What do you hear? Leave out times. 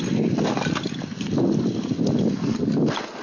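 Ice climber's ice tools and crampons striking steep waterfall ice in irregular blows.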